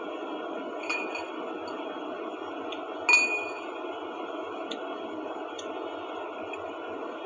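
Chopsticks and a metal spoon clinking against a ceramic bowl: about six light taps, the loudest about three and a half seconds in with a short ring, over steady background noise.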